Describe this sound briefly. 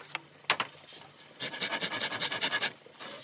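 Hand work on bamboo.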